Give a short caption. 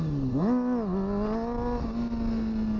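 Honda CBR sport bike engine pulling steadily at road speed, heard from the rider's seat with wind rumble on the microphone.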